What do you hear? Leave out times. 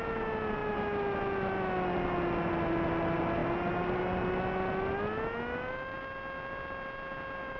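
Brushless motor (Multistar Elite 2204) spinning a 6x3 Gemfan prop on a Wing Wing Z-84 flying wing, whining steadily over a constant rush of wind.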